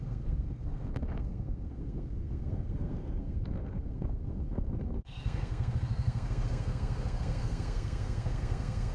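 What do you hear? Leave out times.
Royal Enfield Classic 350's single-cylinder engine running steadily as the motorcycle rides along, with road and wind noise. The sound changes abruptly at several cuts.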